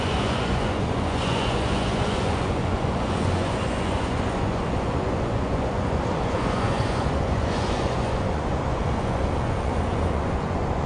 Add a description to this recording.
Traffic sound, The train runs through, Next to the tracks, Zoom H2n MS+XY